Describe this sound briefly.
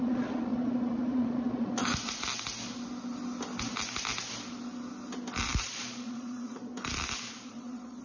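MIG welder laying short tack welds on a thin sheet-metal patch panel in a truck bed.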